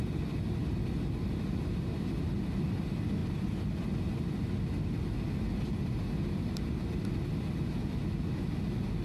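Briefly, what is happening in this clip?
Cabin noise inside a Boeing 737-700 on approach, heard at a window seat over the wing: a steady deep roar of airflow and CFM56-7 turbofan engines, with faint steady whine tones above it.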